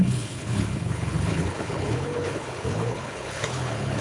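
Engine of a modified Toyota off-road truck under load, its pitch rising and falling as the throttle is worked over rocks in a creek, with the tyres splashing through water.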